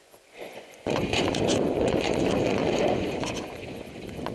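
Mountain bike riding over a dry, rocky dirt trail: tyres crunching on gravel and dirt with a scatter of rattling clicks. The sound starts suddenly about a second in and eases off near the end.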